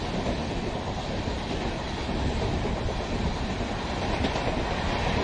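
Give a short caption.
LHB passenger coaches of an Indian Railways express running past at speed: a loud, steady rush of wheel and track noise with a rapid rhythmic clatter.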